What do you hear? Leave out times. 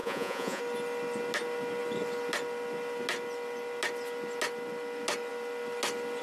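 A pen ticking off inch marks along a ruler on an MDF board.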